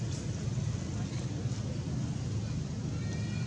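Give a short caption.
Steady low outdoor rumble, like traffic or wind.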